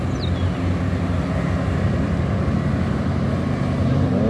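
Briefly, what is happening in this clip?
A line of older BMW cars (E30 3 Series and others) driving past one after another, their engines running in a steady low rumble. A few short high chirps come and go over it.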